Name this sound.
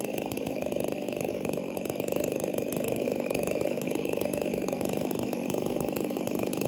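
chainsaw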